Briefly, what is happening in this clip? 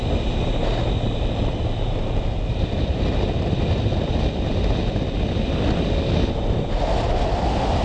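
Yamaha MT-09 three-cylinder motorcycle being ridden, its engine running under loud, steady wind noise buffeting the microphone.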